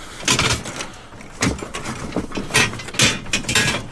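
Scrap metal clanking and rattling as pieces are set down into a pickup bed full of other scrap: several separate knocks and jangles spread over a few seconds.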